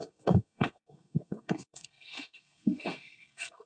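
About a dozen irregular short knocks and thumps, the loudest about half a second in, with two soft hisses in between.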